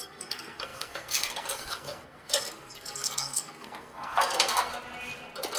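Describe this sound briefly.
Small metal light rings clinking against each other and against a metal ladder as they are handled and hung on lengths of MIG wire, with bits of rustling.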